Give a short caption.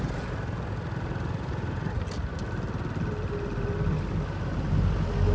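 Engines of road-paving machinery and vehicles running steadily.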